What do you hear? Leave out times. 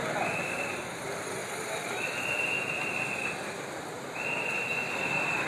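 Busy street din of crowd chatter and traffic, with vehicle horns honking again and again.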